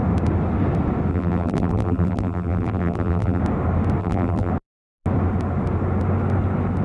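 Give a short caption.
Moving car heard from inside the cabin: a steady rumble of engine and road noise with a low drone.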